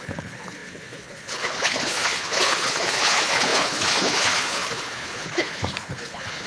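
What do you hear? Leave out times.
Several boys jumping and diving into a swimming pool at once.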